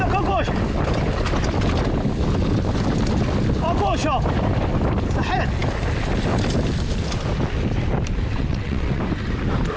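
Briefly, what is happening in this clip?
Heavy wind buffeting on a camera microphone mounted on a downhill mountain bike at speed, over the rumble and rattle of the bike on a rough dirt trail.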